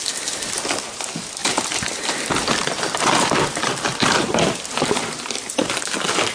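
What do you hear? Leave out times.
Footsteps crunching and scraping over loose rock on the floor of a lava cave.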